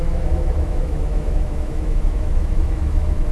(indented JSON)
{
  "title": "cologne, inside st. severin church",
  "description": "some women (italian?) praying in the empty church. recorded june 4, 2008. - project: \"hasenbrot - a private sound diary\"",
  "latitude": "50.92",
  "longitude": "6.96",
  "altitude": "56",
  "timezone": "GMT+1"
}